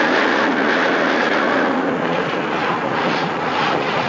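Roller coaster train running along its steel track at speed, a steady loud rushing noise heard from on board, easing slightly about halfway through.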